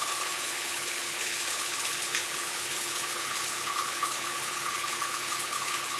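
Steady mechanical hum with a constant high whine over a low pulsing drone and even hiss.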